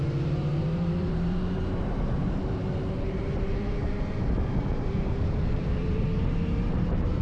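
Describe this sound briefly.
Yamaha MT-09 SP's inline three-cylinder engine running hard under a dense rush of wind noise, its pitch climbing and falling several times as the bike accelerates and slows.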